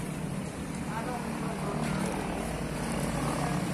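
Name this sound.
vehicle engine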